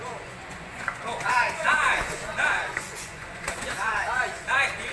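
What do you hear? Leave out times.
Gym crowd and corner people shouting short, high-pitched calls again and again during a boxing bout, with a few brief sharp knocks among them.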